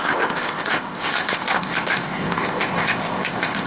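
Hands handling a packaged frog fishing lure, making irregular sharp clicks and rustles.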